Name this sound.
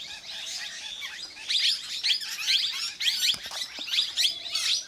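parakeet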